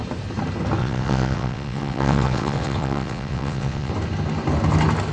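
Refuse collection lorry's engine running steadily, with clattering and a few knocks over it.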